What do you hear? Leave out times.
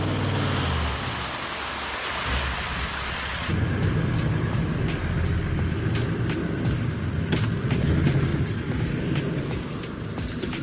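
Toyota LandCruiser 70-series 4WD engine revving up and down while driving through a boggy hole in the mud.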